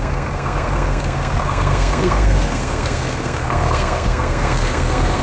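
GAZ-66 off-road truck's engine running as it drives through tall dry weeds, the drone getting louder as the truck comes close.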